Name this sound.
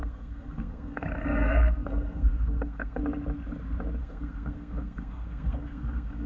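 boat bow wave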